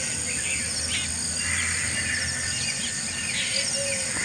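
Outdoor ambience of a steady high insect drone with scattered bird chirps and calls.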